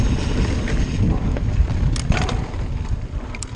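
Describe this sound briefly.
Mountain bike rolling down a dirt and rock trail, with wind buffeting the microphone and the bike rattling over the ground.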